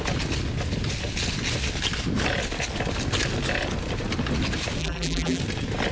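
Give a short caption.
Wind rushing over a GoPro's microphone as a mountain bike rides a dirt trail, with a steady stream of rattles and knocks from the bike over the rough ground.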